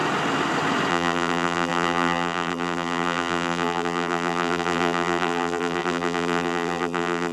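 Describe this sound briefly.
Dodge 5500 bucket truck's 6.7-litre Cummins turbo-diesel running with the PTO engaged to drive the Altec boom hydraulics. A steady whine rides on the engine, stepping down and back up in pitch several times as the boom is worked.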